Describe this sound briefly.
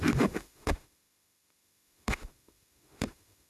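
Irregular sharp knocks and taps.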